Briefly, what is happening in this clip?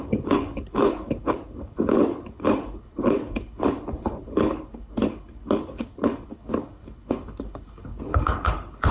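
Close-up crunching and chewing of a lump of chalk.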